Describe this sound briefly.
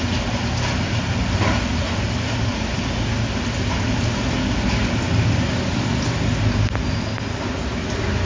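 A steady low rumble.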